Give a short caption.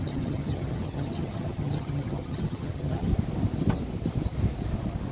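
Open-air city ambience.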